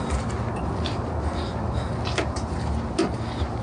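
A few faint, scattered clicks and knocks, the sharpest about three seconds in, over a low steady background.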